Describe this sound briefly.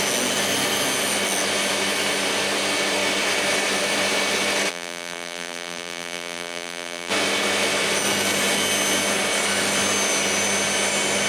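Bosch GTS 10XC table saw running while its blade is raised up through a blank zero-clearance insert to cut the blade slot.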